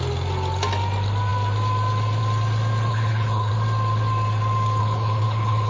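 Old tractor engine running steadily while driving. A steady high whine sets in about half a second in and holds over it.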